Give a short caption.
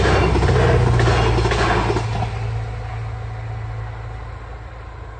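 Stadler GTW diesel-electric multiple unit passing a level crossing.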